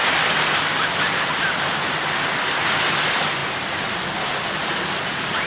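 Ocean surf washing onto a sandy beach: a steady, even rush of noise, with a few faint high calls in the background.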